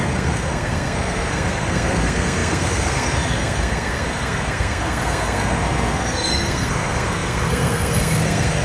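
Steady city road traffic, mostly the low engine noise of passing vehicles.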